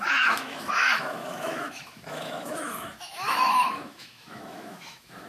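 Small white dog growling in a string of short bursts while playing with a rope toy.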